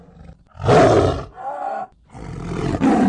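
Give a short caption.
Otters chirping and squeaking in quick, high, repeated calls.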